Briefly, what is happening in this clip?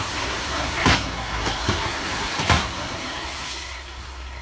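Diesel engine of heavy earthmoving machinery running under load, with many sharp clanks and knocks.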